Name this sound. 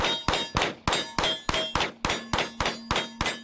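pistol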